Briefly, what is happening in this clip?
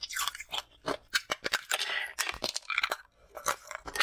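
Close-miked ice eating: hard ice blocks cracking and crunching between the teeth and being chewed, a rapid run of sharp crunches with short pauses between bites.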